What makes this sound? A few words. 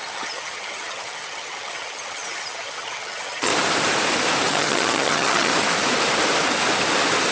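stream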